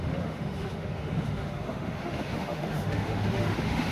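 Motorcycle engine approaching, its low steady running growing gradually louder as it comes close.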